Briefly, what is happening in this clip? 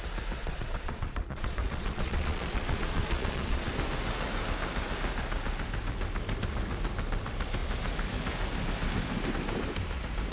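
Small waves washing in over sand and rock at the shoreline, a steady surf rush.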